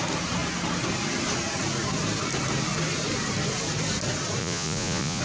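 Steady outdoor background noise: an even hiss with a low rumble underneath and no distinct calls.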